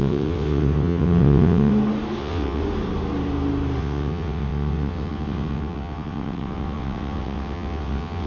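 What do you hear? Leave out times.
A 2019 Ram 1500's 5.7-litre V8 through a Mopar cat-back exhaust with Carven tips, heard inside the cab as the truck pulls away.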